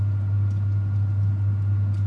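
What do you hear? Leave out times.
Pots, pans and cutlery clinking and clattering during cooking.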